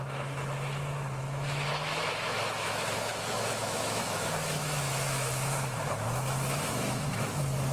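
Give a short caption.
Full-size Ford Bronco driving hard toward and up to the listener on a muddy dirt road. Its engine note holds, dips and comes back as the throttle changes.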